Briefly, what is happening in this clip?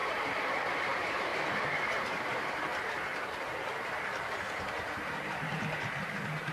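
Model Class 350 train running along the layout's track: a steady whirring, rumbling running noise from its motor and wheels on the rails.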